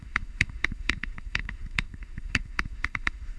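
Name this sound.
camera harness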